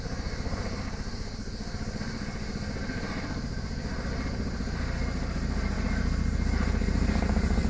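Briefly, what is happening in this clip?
Firefighting helicopter with an underslung water bucket flying nearby.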